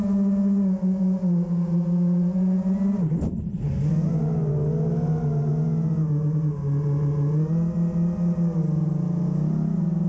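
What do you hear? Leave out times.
5-inch FPV quadcopter's brushless motors and propellers whining steadily in flight, the pitch shifting up and down with throttle.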